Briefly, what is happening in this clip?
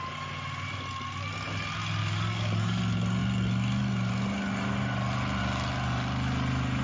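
Monster truck's engine running as it drives across the grass, growing louder as it comes nearer.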